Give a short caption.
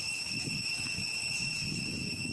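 Steady high-pitched insect trilling with several unbroken tones, over an uneven low rustling rumble.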